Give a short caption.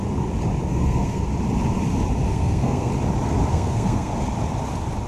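Ocean surf breaking and washing over jetty boulders, mixed with wind rumbling on the microphone.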